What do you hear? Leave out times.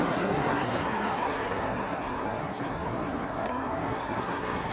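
Steady city street noise: a dense, even traffic rumble, with scattered short high chirps over it.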